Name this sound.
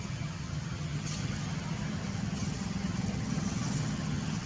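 engine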